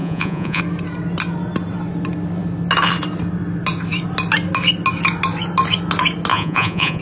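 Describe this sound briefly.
Spoon clinking and scraping against a glass bowl as thick whisked yogurt is scraped out into a bowl. There are a few scattered clinks, a short scrape.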